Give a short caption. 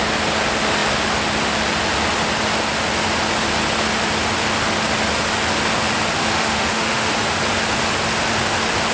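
Steady rush of air over the microphone in flight, with a constant low hum underneath.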